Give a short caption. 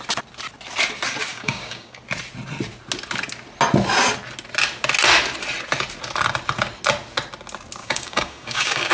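Glued plastic insulation sheets being pried and pulled off a Mac Cube power supply's circuit board: plastic crinkling and tearing with many irregular clicks, and three louder sharp knocks spread through.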